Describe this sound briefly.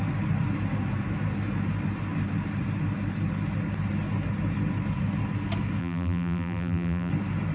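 Hot air rework gun's blower running steadily, a low hum with an even airy hiss, as it blows hot air onto a phone's charging-port board to desolder the port.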